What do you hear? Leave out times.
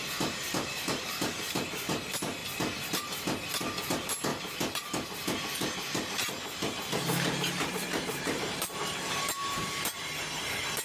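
Power hammer pounding a red-hot steel cleaver blade on its die.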